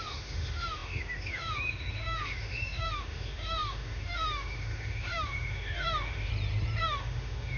The Staiths, Gateshead UK - DAWN CHORUS RECORDING AT THE STAITHS, GATESHEAD
A 20 min recording of the 2020 Dawn Chorus. Recorded at The Staiths, Gateshead between the hours of 4.30am and 5.30am.
A wonderful vivid soundtrack, featuring a wide variety of bird sounds and noises erupting first thing in the morning.
England, United Kingdom